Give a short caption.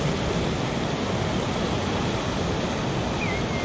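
Mountain river rushing steadily over shallow rapids.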